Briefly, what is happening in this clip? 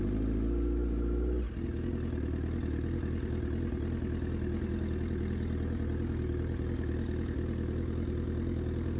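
Sport motorcycle engine running steadily while riding.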